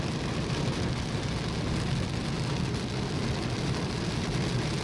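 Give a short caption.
Heavy rain on a moving car and its tyres on the wet road, heard from inside the cabin: a steady, unbroken hiss.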